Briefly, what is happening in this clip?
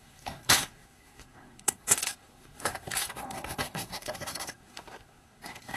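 A flat metal blade scraping and prying at a rusted metal car body, with many sharp clicks and taps of metal on metal and a scratchy grating between them.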